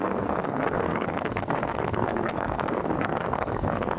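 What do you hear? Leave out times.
Steady wind blowing across the microphone, an even rushing noise with no break.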